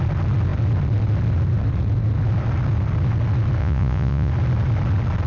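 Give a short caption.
Strong wind buffeting an outdoor camera microphone: a loud, steady low rumble with hiss above it, swelling a little in gusts.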